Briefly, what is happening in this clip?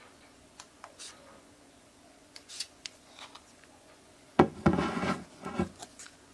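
Handling noise of a Fujifilm X100VI compact camera held and turned over in the hands: scattered small clicks and rubs.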